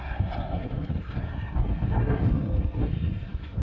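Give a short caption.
Wind buffeting the microphone: a loud, continuous low rumble that rises and falls in gusts.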